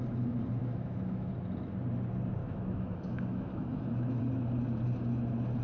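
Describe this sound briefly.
Steady low hum of a cargo ship's engine heard on board, over a constant rush of wind and sea.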